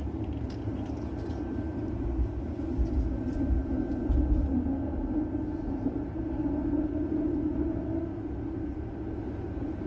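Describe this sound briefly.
Tram running along street track, heard from inside the car.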